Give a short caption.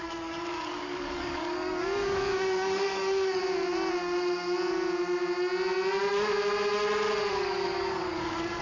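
FPV racing quadcopter's electric motors and propellers whining.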